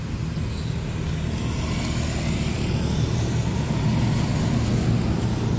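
A motor vehicle passing on a nearby road: a low rumble that builds and peaks past the middle, then eases slightly.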